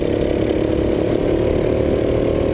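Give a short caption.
Go-kart engine heard from on board at racing speed.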